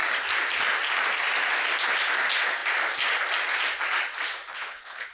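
Audience applauding, many hands clapping together. It builds quickly at the start, holds steady, then thins out and dies away over the last second or two.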